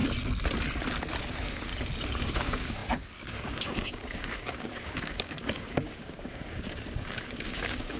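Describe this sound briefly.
Mountain bike riding over a rough dirt trail: the bike rattling over bumps with many short knocks and clicks, over a steady low rumble of tyre and wind noise.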